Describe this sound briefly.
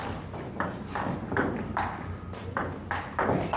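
Table tennis rally.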